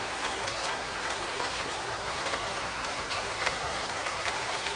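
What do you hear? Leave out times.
Steady rainfall: an even, unbroken hiss of many drops, with faint single drops ticking through it.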